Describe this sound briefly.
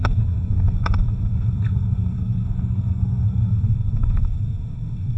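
Car driving on a winding road, heard from inside the cabin: a steady low rumble of engine and tyres, with scattered light clicks and rattles.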